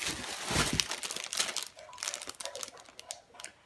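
Paper and plastic gift packaging crinkling and rustling in the hands as it is unwrapped, with a light bump about a second in. The crackling thins out and dies away near the end.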